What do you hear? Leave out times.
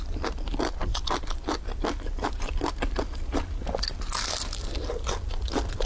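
Close-miked eating: bites into crisp pan-fried beef-filled pies, with the crust crunching and the mouthful chewed in a dense run of irregular crackles.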